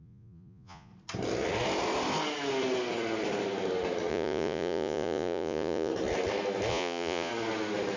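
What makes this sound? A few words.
chainsaw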